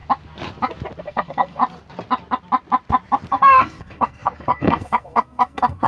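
Hen clucking in a quick, even rhythm, about five clucks a second, with two loud squawks: one at the start and one about three and a half seconds in. It is a broody hen protesting as a hand tries to push her off her nest.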